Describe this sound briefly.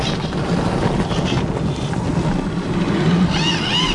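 Electric motors and gear drivetrains of 1/10-scale RC crawler trucks whining, the pitch rising and falling with the throttle as they climb and descend rock.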